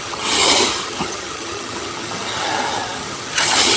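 A cat breathing and sniffing right at the microphone, with its fur brushing against it: a breathy sniff about half a second in, a softer one later, and two sharp clicks near the end.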